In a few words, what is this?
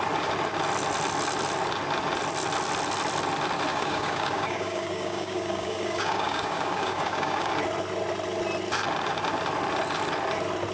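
lathe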